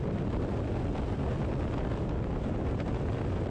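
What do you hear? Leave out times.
Steady rumble of wind buffeting the microphone together with road noise from a vehicle driving along a highway, deep and unchanging throughout.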